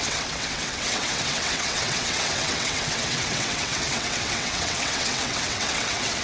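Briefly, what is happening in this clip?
Steady heavy rain falling and splashing onto wet ground and puddles.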